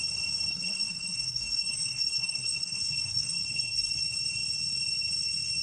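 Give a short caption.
A steady, unbroken high-pitched insect drone, cicadas, holding one pitch throughout.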